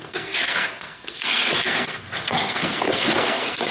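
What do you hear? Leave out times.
Cardboard shipping boxes being opened by hand: packing tape slit with a knife and pulled off, and flaps pulled open. An irregular run of short rustles, tears and knocks.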